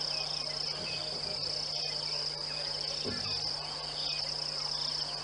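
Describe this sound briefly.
Chorus of insects, likely crickets, chirping in a steady high-pitched trill.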